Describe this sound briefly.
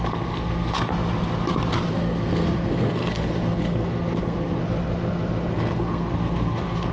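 Cardboard box, paper sleeve and plastic packaging being handled: scattered light taps and rustles.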